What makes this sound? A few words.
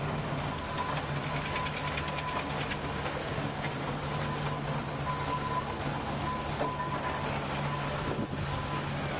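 steam engine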